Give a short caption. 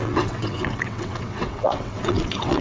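Close-up chewing and biting of food: saucy eggplant, a piece of crispy sweet-and-sour pork and rice, in many small clicks.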